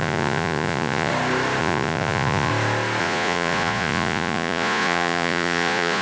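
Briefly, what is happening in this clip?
A Gen II LT1 small-block V8 (357 cubic inches, 350 bored .040 over, Holley 750 carburettor) makes a wide-open-throttle pull on an engine dynamometer, loud and steady at high rpm, on a run that makes about 500 horsepower.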